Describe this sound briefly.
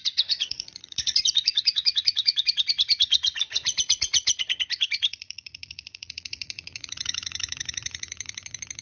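Lovebird singing a long 'ngekek' chatter.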